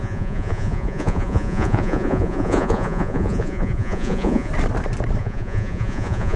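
Mountain bike descending a dirt singletrack at speed: wind buffeting the bike-mounted camera's microphone over the rumble of tyres on dirt and rock, with many sharp rattles and clicks from the bike. Around the middle the tyres roll across a wooden plank bridge.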